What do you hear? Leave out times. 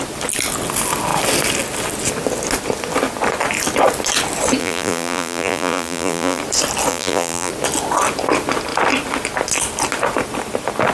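A person biting into and chewing a Krispy Kreme caramel waffle doughnut topped with chopped almonds, an unbroken run of small irregular crunches and mouth clicks.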